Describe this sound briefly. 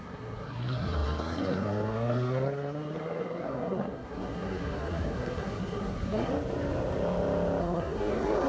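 Straight-piped 5.7-litre Hemi V8 of a 2012 Dodge Challenger R/T (mufflers and resonators removed, stock cats) pulling hard through the gears of its six-speed manual.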